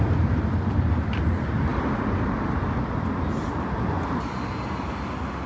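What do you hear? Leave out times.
Road traffic on a street: a steady wash of tyre and engine noise that swells several times as vehicles pass.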